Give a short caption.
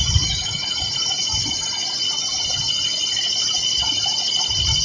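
Crickets chirring steadily at a high pitch, with a few faint low thumps.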